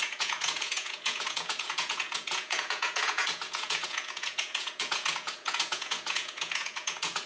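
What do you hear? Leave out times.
Fast typing on a Razer BlackWidow X Chroma with clicky Razer Green mechanical switches.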